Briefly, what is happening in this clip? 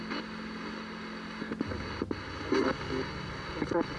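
Spirit box sweeping through radio stations: a steady static hiss.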